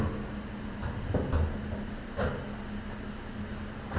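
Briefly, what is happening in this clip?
A new sheet-metal fuel tank being lowered into the trunk-floor opening of a classic Ford Mustang, knocking and scraping against the body as it is shifted into place. There are several irregular clunks.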